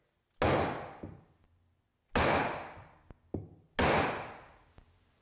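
Three hard mallet blows on a clamped, glued-up hardwood block, about a second and a half apart, each ringing out for about a second, with a few light knocks between them. The block holds and neither the glue lines nor the wood give way.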